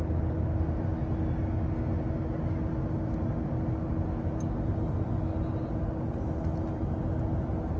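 Steady cabin noise inside a Boeing 737-700 climbing out after take-off: the even rush of its CFM56-7B jet engines and the airflow, with a steady hum underneath that eases slightly about half a second in.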